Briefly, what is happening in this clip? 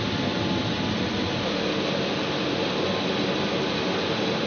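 Woodworking machinery running steadily.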